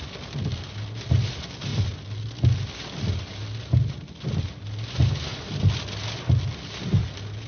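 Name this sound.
rain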